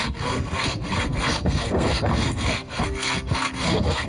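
Silky Katanaboy 650 folding pull saw cutting through a dry driftwood log, a steady rhythm of rapid rasping strokes.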